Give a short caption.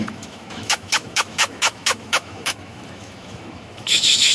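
Goats in a pen.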